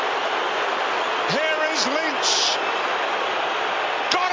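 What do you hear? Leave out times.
Large Australian rules football stadium crowd making a loud, steady roar, with individual shouts and calls standing out over it and a few sharp claps or bangs.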